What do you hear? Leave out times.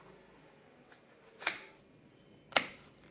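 Kitchen knife cutting a green bell pepper on a plastic cutting board.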